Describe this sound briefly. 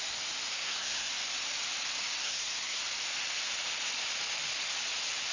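Water spraying under pressure from a hose through a brass nozzle with a pressure gauge, at about 50 PSI, playing on a window's sill and frame: a steady, even hiss.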